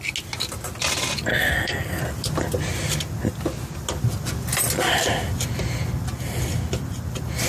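Scattered light clicks and short rubbing noises from handling hand tools and parts under the vehicle, over a faint steady low hum.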